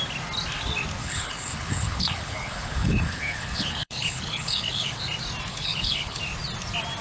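Birds chirping in short scattered calls over a steady low rumble, with one louder low thump about two and a half seconds in.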